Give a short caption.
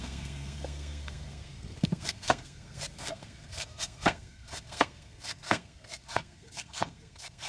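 A large knife chopping into the husk of a young coconut.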